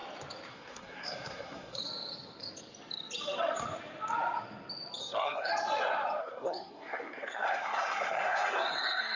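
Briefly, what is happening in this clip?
Basketball bouncing on a hardwood gym floor, with many short sharp strikes throughout, over the voices of players and spectators in the gym.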